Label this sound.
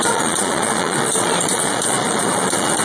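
clothes hangers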